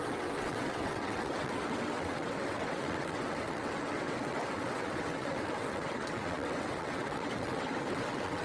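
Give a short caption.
Rushing water of whitewater river rapids: a steady, even rush with no change in loudness.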